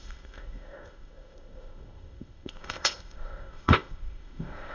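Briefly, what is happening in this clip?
Small hand wire cutters working thin hookup wire as insulation is stripped.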